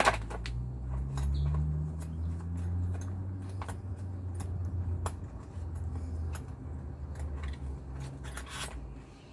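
Metal Torx keys and their plastic pack being handled: scattered light clicks and rattles, over a low steady drone that drifts a little in pitch.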